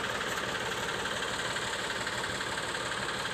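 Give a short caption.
Diesel engine running steadily at idle.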